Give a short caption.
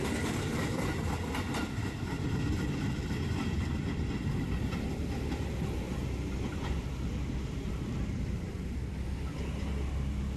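JR 205 series electric commuter train running past.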